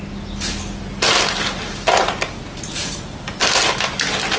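Rolled oats being scooped with a metal spoon from a plastic bag and tipped into a ceramic bowl: a few short bursts of bag rustling and dry flakes falling into the bowl.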